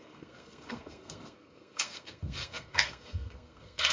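Metal bar clamps and wooden table-leg blanks being handled: several sharp clicks and knocks from about halfway in, then a short, fast rattle near the end, the loudest sound.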